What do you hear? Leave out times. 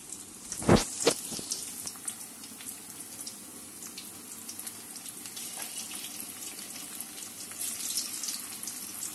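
Battered chicken pieces deep-frying in hot oil in a metal wok.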